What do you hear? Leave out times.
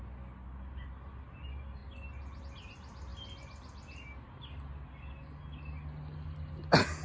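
Small birds chirping in the background.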